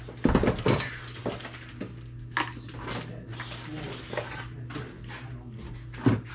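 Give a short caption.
Crumpling and rustling of packing paper and cardboard with irregular light knocks as items are wrapped and set into a cardboard box, over a steady low hum.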